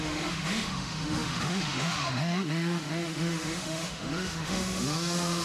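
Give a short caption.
Micro dirt bikes racing past, their small engines revving up and down as riders come through one after another, several engines overlapping at once.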